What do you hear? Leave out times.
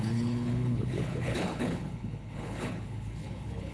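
Handling noise.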